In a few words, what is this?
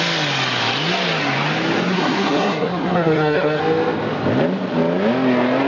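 car engine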